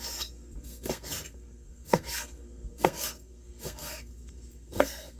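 Kitchen knife cutting raw largemouth bass into pieces along the rib bones: short rasping strokes and sharp knocks, about one a second.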